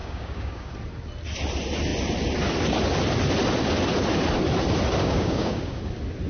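Sea waves breaking on a sandy beach: a wave's hiss swells up about a second in, is loudest through the middle and fades near the end. A low wind rumble on the microphone runs underneath.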